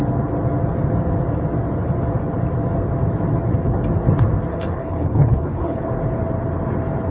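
Steady road and engine noise of a car cruising on a freeway, heard inside the cabin. About four and a half seconds in come a few sharp clicks and two low thumps.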